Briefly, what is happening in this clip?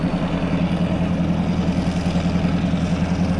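Diesel locomotives, a Class 14 diesel-hydraulic leading a Class 27, running under power as they pull a passenger train slowly away.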